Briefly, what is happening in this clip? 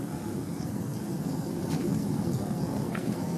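Steady low rumble of wind on the microphone at a rocky shore.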